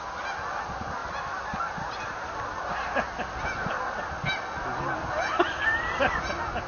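A flock of geese honking, many calls overlapping in a continuous chorus, with a few nearer, clearer honks standing out about five and a half seconds in.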